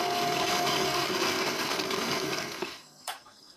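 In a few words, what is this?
gramophone record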